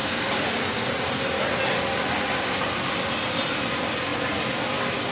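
Steady background din with a faint steady hum, from electric pedestal fans running in a roti kitchen; no distinct knocks or voices stand out.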